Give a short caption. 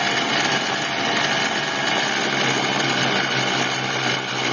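Electric drill running a DeWalt diamond-impregnated core bit that grinds through house brick.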